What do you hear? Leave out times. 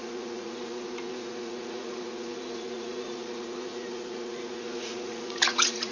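Steady electric hum of a potter's wheel.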